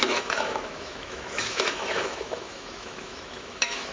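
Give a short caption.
Meat and vegetables sizzling in a large metal pot.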